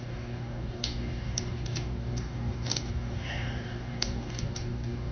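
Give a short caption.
Screwdriver clicking and scraping on the camshaft retainer plate bolts of a Ford FE big-block as they are driven in: a handful of light metallic clicks.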